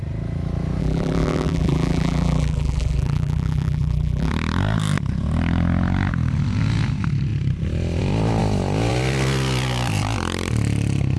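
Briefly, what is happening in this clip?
KLX700R dirt bike's engine revving up and easing off as it is ridden around a dirt track.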